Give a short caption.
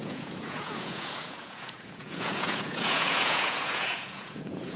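Wind rushing over an iPhone microphone tucked under a ski helmet during a ski run, together with skis sliding on snow.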